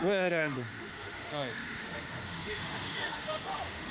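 Indistinct voices talking, loudest in the first second and fainter after, over a steady background rumble.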